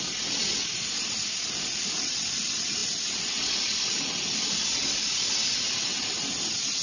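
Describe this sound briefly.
Brass-handled gas torch burning with a strong, steady hissing flame while it heats a copper air-conditioner pipe red-hot.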